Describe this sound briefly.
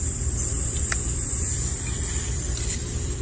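Pop-up sprinkler head spraying thin streams of water, a steady hiss, over a low steady rumble.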